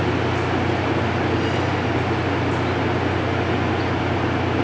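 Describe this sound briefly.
Steady mechanical hum with a constant hiss from trains standing in the railway yard.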